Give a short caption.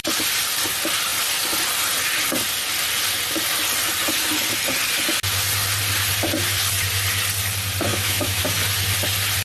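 Cubes of fatty pork sizzling in hot oil in a nonstick wok while being stir-fried, a wooden spatula scraping and turning them against the pan. A low steady hum runs under it for part of the time.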